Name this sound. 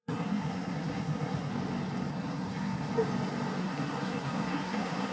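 engine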